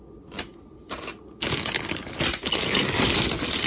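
A bag of jewelry being handled, crinkling and rustling, starting about one and a half seconds in after a couple of faint clicks.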